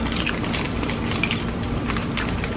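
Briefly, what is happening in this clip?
People chewing bites of soft cake, with many small scattered mouth clicks and smacks.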